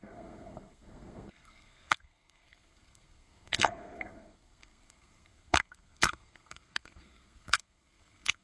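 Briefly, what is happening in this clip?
Water sloshing and gurgling against a camera's waterproof housing, heard muffled underwater.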